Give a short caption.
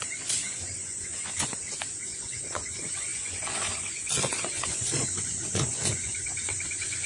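Tropical forest insects keep up a steady high buzz, joined by a pulsing trill for stretches.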